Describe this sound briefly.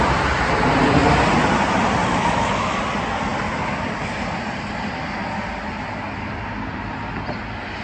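Road traffic on a city street.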